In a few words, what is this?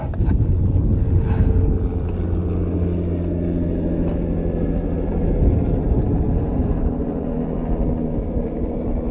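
vehicle engine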